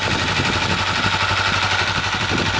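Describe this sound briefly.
Honda Silk Road's air-cooled single-cylinder four-stroke engine idling steadily, with rapid even firing pulses. It is running with flushing oil in the crankcase, circulating it to clean the engine out before the oil change.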